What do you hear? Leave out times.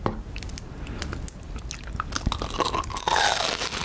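Close-up biting, crunching and chewing of a raspberry cream cheese pie with a crispy pastry crust: a steady run of dense crackles and crunches, with mouth sounds of chewing, continuing throughout.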